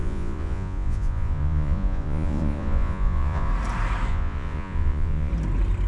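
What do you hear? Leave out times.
Car's engine and road noise heard from inside the cabin while driving, a steady low rumble, with a few passing vehicles swelling up and fading away.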